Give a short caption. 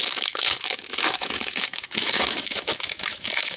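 Foil-lined trading-card pack wrappers being torn open and crinkled by hand.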